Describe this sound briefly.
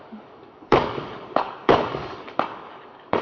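Aerial fireworks bursting overhead: about a dozen sharp bangs at irregular intervals, some in quick pairs, each trailing off in a long echo.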